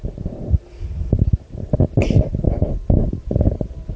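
Handheld microphone handling noise: irregular low thumps and rumbles as the mic is moved and rubbed, with one brief hiss about two seconds in.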